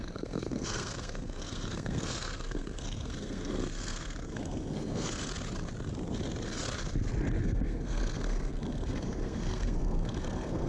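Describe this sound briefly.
Wind rushing over the microphone while skating.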